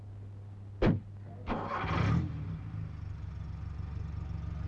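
A car engine being started: a sharp click about half a second in, a short burst of cranking as the engine catches, then the engine running steadily and picking up slightly as the car pulls away.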